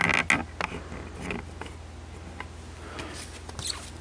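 Handling of merchandise on a wooden table: a short burst of rustling at the start, then a few light clicks and taps, and a folded paper pamphlet rustling as it is moved near the end.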